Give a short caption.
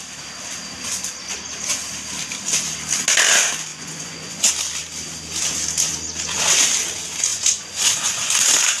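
Bubble wrap crinkling and rustling as it is pressed and handled, with several louder rips of packing tape being pulled from a handheld dispenser.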